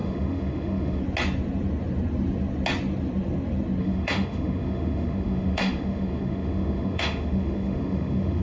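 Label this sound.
metronome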